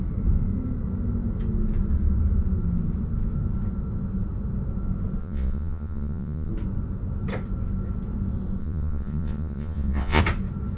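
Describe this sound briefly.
Stadler RABe 515 electric multiple unit running, heard from inside the driver's cab: a steady low rumble of wheels on rail, with a motor whine that falls slowly in pitch.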